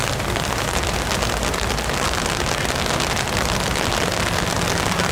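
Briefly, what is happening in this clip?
Steady rain falling, with a dense, even patter of drops.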